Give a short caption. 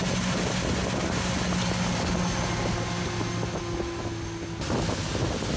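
Pontoon boat's motor running steadily at cruising speed with a constant hum, over rushing water and wind.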